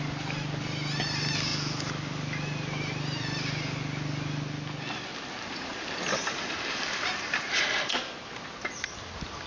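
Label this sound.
motorcycle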